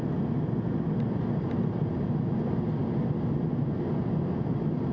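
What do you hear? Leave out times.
Steady cabin noise of a jet airliner in flight: the engines and the rush of air past the fuselage, a low, even noise that doesn't change.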